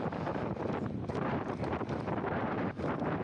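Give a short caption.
Wind rushing over an action camera's microphone on a fast-moving mountain bike, with the clatter of tyres over dirt and loose stones and the bike rattling.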